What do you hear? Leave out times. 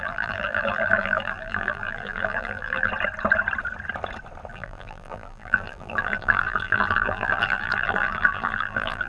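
Stream current heard underwater through a GoPro Hero 3's waterproof housing: a steady rush of moving water with many small scattered clicks.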